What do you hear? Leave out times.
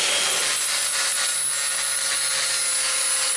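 Electric angle grinder grinding the edges of plasma-cut 3/16-inch steel patch plates, bevelling them for welding: a steady whine with the rasp of the disc on metal.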